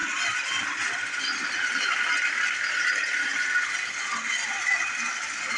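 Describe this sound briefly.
Knockoff TrackMaster Douglas battery toy train running on plastic track, its small geared motor whirring and rattling steadily.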